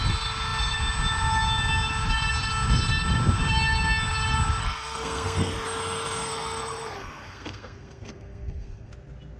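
An electric power tool's motor running with a steady high whine, switched off about seven seconds in and winding down with falling pitch; a few light clicks follow.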